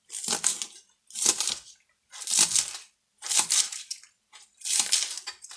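Kitchen knife slicing through a bunch of spring onions onto a plastic cutting board: five cuts about a second apart.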